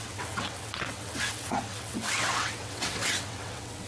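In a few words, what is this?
knife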